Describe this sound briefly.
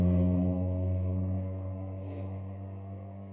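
A motor vehicle passing the bicycle.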